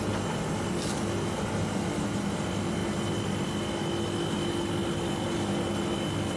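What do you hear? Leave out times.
Steady machine hum of kitchen equipment with a faint high whine, broken by a few sharp knocks of a sushi knife on the plastic cutting board.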